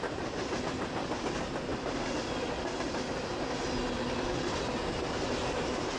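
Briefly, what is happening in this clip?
Norfolk Southern hopper cars rolling past close by: a steady noise of steel wheels on the rails, with a faint repeating clatter as wheel sets pass over the track.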